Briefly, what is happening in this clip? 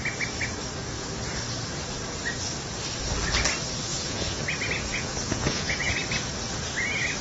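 Duckling peeping.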